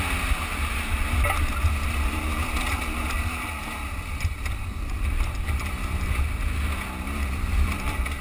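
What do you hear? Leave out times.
BMW R1200GS Adventure's boxer-twin engine pulling up a steep, rocky hill climb, its pitch rising and falling with the throttle, under heavy wind buffeting on the camera microphone.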